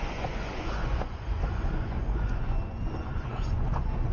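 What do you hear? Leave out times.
Maruti Suzuki Ignis driving on a rough, broken mountain road: a steady low rumble of engine and tyres, with scattered knocks from the road surface.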